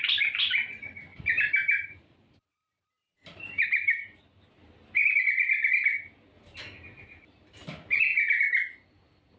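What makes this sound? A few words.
bulbul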